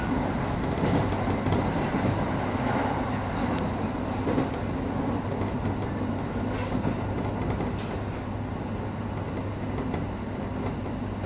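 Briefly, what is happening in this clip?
Electric commuter train running at speed, heard from inside the car: a steady rumble of wheels on rail with a constant low hum, and a few sharp clicks scattered through.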